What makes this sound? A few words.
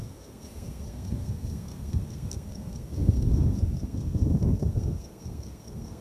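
microphone rumble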